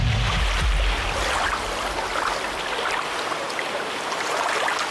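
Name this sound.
water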